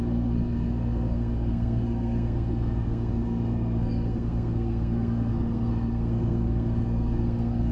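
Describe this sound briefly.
Heavy truck's diesel engine droning steadily at highway cruising speed, with tyre and road noise, heard inside the cab.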